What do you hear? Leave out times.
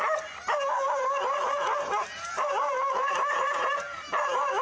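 A dog crying out in distress.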